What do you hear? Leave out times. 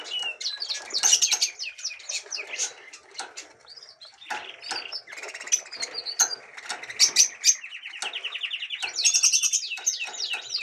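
Budgerigars chattering: rapid warbling trills and short high chirps, one over another.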